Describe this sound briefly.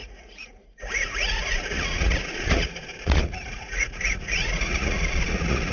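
Onboard sound of an electric Traxxas Slash RC short-course truck racing on dirt: a high motor and gear whine over tyre and chassis rumble.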